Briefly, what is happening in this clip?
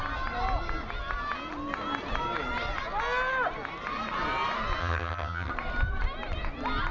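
Spectators at an athletics track shouting and calling out to the runners, many high-pitched voices overlapping.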